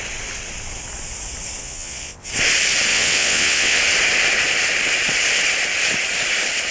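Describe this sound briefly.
Leslie 'Magical' gold fountain firework hissing as it sprays sparks.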